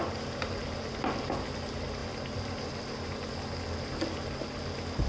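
Onion-tomato masala frying in oil in a metal kadhai with a steady sizzle, being fried until the oil separates. A few light clicks of the slotted spatula and a spoon against the pan come through it.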